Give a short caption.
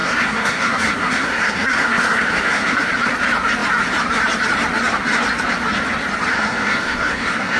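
A large flock of domestic ducks quacking in a dense, unbroken chorus at a steady level.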